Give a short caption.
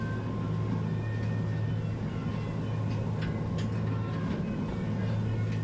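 Steady low drone of a crab boat's engine and machinery. Scattered metal knocks and clanks of steel crab pots and gear on deck come through it, several times.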